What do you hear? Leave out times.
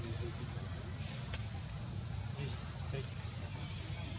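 Steady high-pitched drone of an insect chorus, unbroken throughout, over a low steady rumble.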